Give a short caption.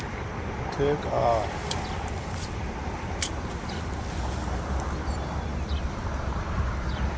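Steady wind rumble on the microphone by open water, with a few faint bird chirps and occasional small clicks from handling a spinning rod and reel.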